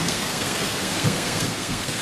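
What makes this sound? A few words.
thunderstorm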